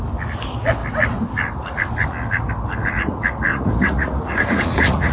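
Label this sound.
duck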